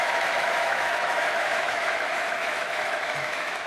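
A large congregation applauding, the clapping slowly dying down toward the end.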